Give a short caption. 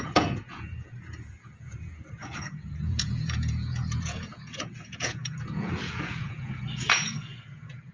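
Irregular metal clinks and knocks of hand tools and loose parts while a car air-conditioning compressor's pulley is being taken apart to replace its pulley bearing, over a low steady hum.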